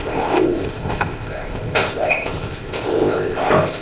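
Two sharp knocks, about two seconds in and near the end, over low indistinct room sounds as the lecture room is packed up.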